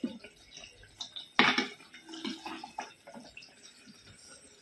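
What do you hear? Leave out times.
A metal ladle clinking a few times against a clay cooking pot and a ceramic serving bowl, with soft pouring and dripping of thick curry gravy.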